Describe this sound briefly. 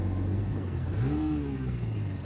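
Bajaj Pulsar N160 motorcycle's single-cylinder engine running steadily on the road during a test ride.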